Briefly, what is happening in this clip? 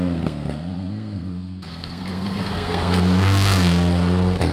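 Rally car engines revving hard through gear changes, their pitch rising and falling.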